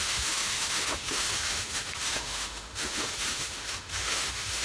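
Plastic bags rustling as clothing and a clear plastic bag are pulled out of a large bag, in irregular bursts of crackly hiss.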